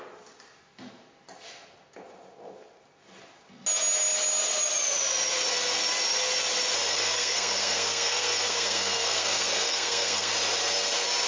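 A few light clicks and knocks of the telescopic pole being fitted, then, about three seconds in, an Eibenstock ETS 225 drywall sander running loud and steady as its disc sands a wall, a noisy rush with a high whine that settles slightly lower soon after it starts.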